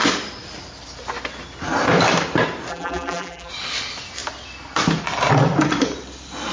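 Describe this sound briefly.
Heavy steel multi-disc wet clutch assembly being turned over and set down on a plastic oil bucket.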